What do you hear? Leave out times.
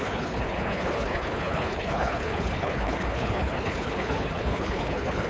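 Model railroad coal train of hopper cars rolling past close by: a steady rolling rush of wheels on track.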